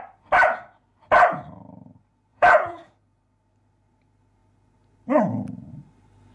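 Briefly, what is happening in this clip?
A dog barking at a mouse.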